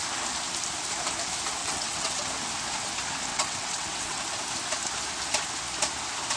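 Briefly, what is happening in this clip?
Heavy rain pouring down in a steady hiss on the yard and flooded ground, a torrential downpour.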